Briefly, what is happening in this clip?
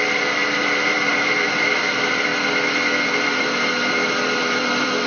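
Automatic CNC screwdriver-bit making machine running while it machines a long Phillips bit, with a steady mechanical whine.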